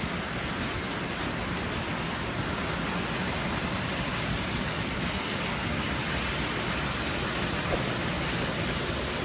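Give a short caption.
Steady, loud roar of airliner jet engines running on a wet apron, with a faint high whine throughout.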